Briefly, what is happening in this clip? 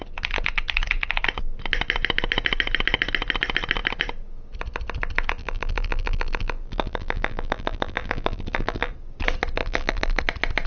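Typing on an Epomaker GK68XS 65% keyboard in an aluminium case with an FR4 plate and stock Akko CS Blue tactile switches.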